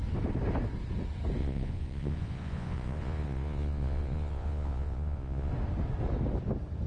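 Wind buffeting the microphone over a steady low rumble from the fishing vessel underway at sea.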